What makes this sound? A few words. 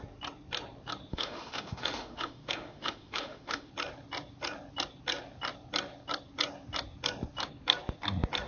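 wire feeder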